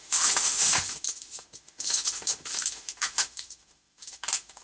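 Foil Pokémon card booster packs crinkling and rustling as they are handled, in irregular bursts with a longer crackle near the start.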